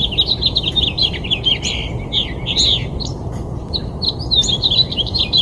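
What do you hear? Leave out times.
A flock of cedar waxwings calling.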